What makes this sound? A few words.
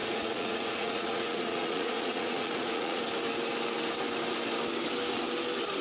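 mixer grinder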